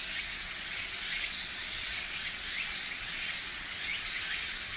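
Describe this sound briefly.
Scattered short bird calls over a steady high-pitched insect buzz.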